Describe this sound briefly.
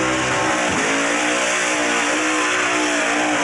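Big-tire mud bog pickup's engine held at high revs as the truck churns through the mud pit.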